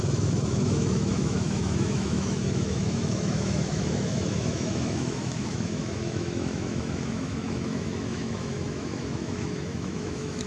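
A motor vehicle engine running steadily with a low hum, slowly fading. A brief high chirp comes near the end.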